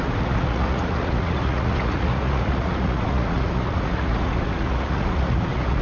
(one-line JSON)
{"title": "平安路, Dayuan Dist., Taoyuan City - Under the airway", "date": "2017-08-18 15:32:00", "description": "Under the airway, The plane landed, The plane was flying through, Zoom H2n MS+XY", "latitude": "25.07", "longitude": "121.21", "altitude": "24", "timezone": "Asia/Taipei"}